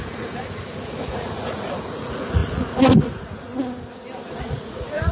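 Honeybees from a swarm buzzing around a hive box. A single loud thump comes about three seconds in.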